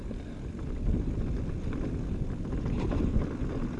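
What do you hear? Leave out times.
Mountain bike riding fast over dirt singletrack: steady wind rush on the camera microphone and tyre rumble, with scattered knocks and rattles from the bike going over bumps.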